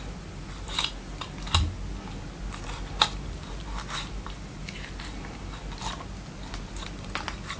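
Knife slicing raw chicken meat away from the rib cage during deboning: faint, scattered small crackles and clicks as the blade scrapes bone and cartilage.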